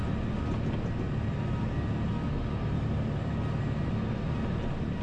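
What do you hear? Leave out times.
Kubota M7060 tractor's four-cylinder diesel running steadily under load while pushing snow, heard from inside the cab, with the cab's blower fan hissing over it.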